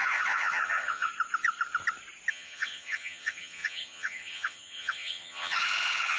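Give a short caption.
Tikusan mata merah crakes, male and female, calling. Sharp single notes alternate with several bouts of fast, falling calls that run into a rapid trill on one pitch.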